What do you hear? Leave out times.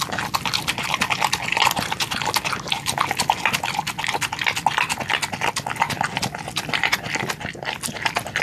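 Dog eating soft food of chicken, rice and lentils from a bowl.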